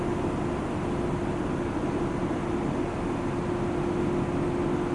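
Machinery of a fiberglass chopper-gun spray rig running steadily: an even hiss with a constant low hum that does not change.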